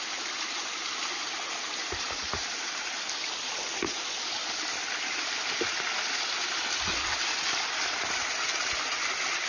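Small mountain stream trickling and splashing down a little cascade over mossy rocks, a steady water sound that grows slightly louder in the second half. A few light knocks, the sharpest a little before halfway.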